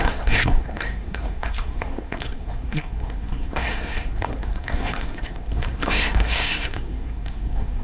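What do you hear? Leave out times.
Loud, crisp crunching and chewing of spicy corn snacks, Takis Fuego rolled tortilla chips and Flamin' Hot Cheetos.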